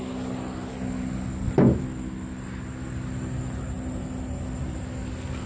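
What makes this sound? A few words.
insects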